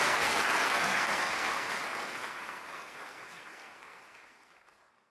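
Audience applauding, the applause fading away to silence over about five seconds.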